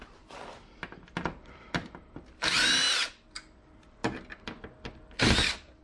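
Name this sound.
impact driver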